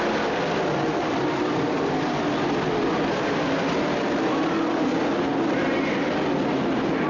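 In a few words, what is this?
race truck engine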